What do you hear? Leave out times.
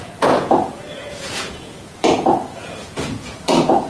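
Fingers tapping on the glass of an interactive touchscreen board: a run of short sharp knocks, several coming in quick pairs like double-taps.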